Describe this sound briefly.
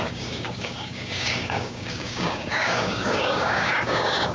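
A couple kissing and breathing, in short, irregular breaths.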